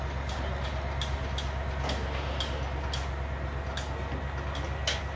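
Steady low drone of running site machinery, with light, sharp clicks about twice a second from hand work on a steel rebar cage.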